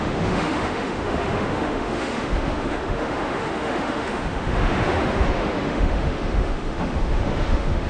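Sea surf washing and foaming against rocks, with wind buffeting the microphone in gusts, heaviest near the end.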